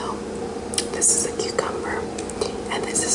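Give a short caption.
A woman whispering, with scattered small clicks and a steady low hum underneath.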